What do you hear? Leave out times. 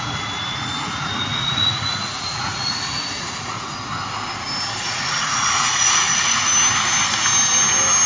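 Turbine engine of a large radio-controlled scale EC135 model helicopter starting up.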